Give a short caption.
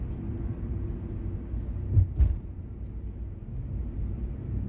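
Road and engine noise heard from inside a moving car: a steady low rumble.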